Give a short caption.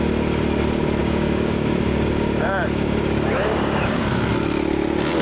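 Dirt bike engine running steadily under wind and road noise.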